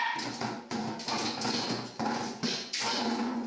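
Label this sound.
dog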